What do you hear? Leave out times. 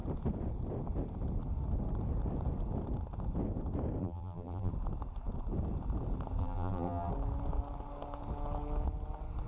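Wind buffeting the microphone in a steady low rumble, with many quick flapping knocks.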